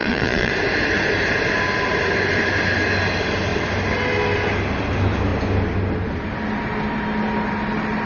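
Passenger coaches rolling past on the rails, a steady noise of wheels on track. As the last coach goes by, about two-thirds of the way through, the wheel noise eases and a steady low hum comes in as an HXD1D electric locomotive approaches.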